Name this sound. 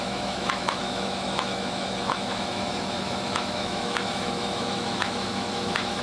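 knife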